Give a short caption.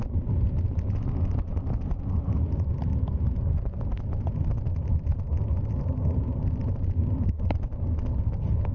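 Wind buffeting the microphone of a camera carried on a moving bicycle: a steady low rumble, with scattered light clicks and knocks from the ride.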